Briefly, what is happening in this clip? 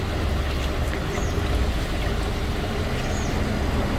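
Three-stage rock waterfall splashing steadily into a koi pond, an even rush of falling water.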